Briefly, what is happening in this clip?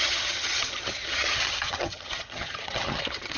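Wet sponges thick with shampoo suds squeezed by hand again and again.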